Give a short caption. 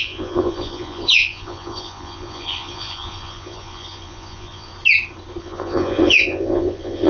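Osprey calling: a long series of sharp whistled calls, each falling steeply in pitch, coming one after another.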